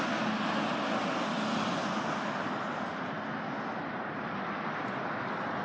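Steady road traffic noise, a wash of tyre and engine sound from passing cars, easing slightly about halfway through.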